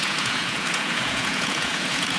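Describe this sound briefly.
N gauge model trains (a Microace 811 series and a KATO 885 series) running on the layout's track: a steady rattling hiss of small metal wheels on the rails.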